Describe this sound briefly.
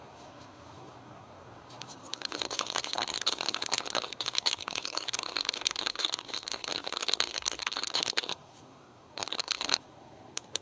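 A rod stirring petrol and two-stroke oil mixed 50:1 in a small plastic measuring cup, rattling and scraping rapidly against the cup's sides.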